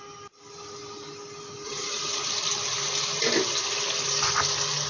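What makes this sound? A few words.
sizzling pan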